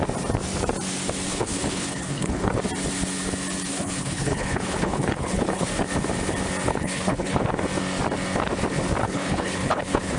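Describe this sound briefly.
Outboard motor of a Zodiac inflatable boat running steadily under way, with wind buffeting the microphone.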